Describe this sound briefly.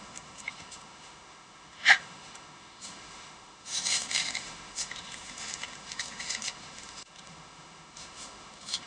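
Fork cutting into a slice of tiramisu cake on a crinkled paper plate.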